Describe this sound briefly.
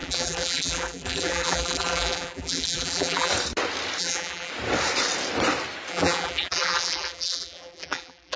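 Coffee beans being stirred and scraped with a metal utensil in an aluminium pot as they roast, a rattling, scraping noise with many sharp clicks.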